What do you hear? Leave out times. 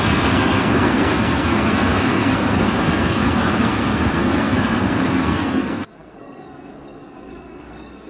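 Freight train carrying truck trailers rolling past with a loud, steady rumble of wheels on rails.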